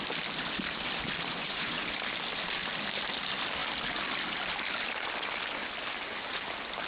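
Heavy rain falling: a steady hiss of water with many sharp taps of drops striking the ground.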